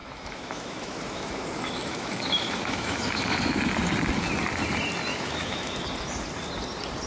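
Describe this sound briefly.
Bicycle towing a dog trailer rolling past on a gravel forest track.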